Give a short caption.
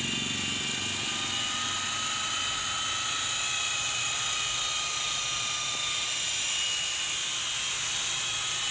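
Corded rotary polisher with a foam pad running steadily against car paint during paint correction: a steady high electric motor whine whose pitch wavers slightly.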